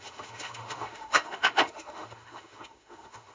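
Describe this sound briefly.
Hand whisk beating egg yolks and sugar in a ceramic bowl, a rapid scraping and clicking against the bowl that comes in bursts with short pauses; the yolks are being beaten until the sugar dissolves.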